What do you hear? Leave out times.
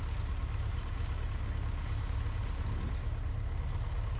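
Allis-Chalmers ED40's 2.3-litre four-cylinder diesel engine running steadily under load while pulling a two-furrow trailed plough.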